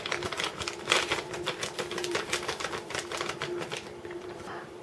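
Paper seasoning sachet crinkling and ticking as fingers tap and shake spice out of it: a quick, irregular run of light clicks that thins out about four seconds in. A faint steady hum underneath.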